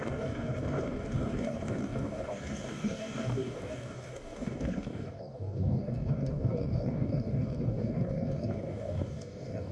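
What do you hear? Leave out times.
Underwater sound picked up through a dive camera's housing: a steady low rumble of water.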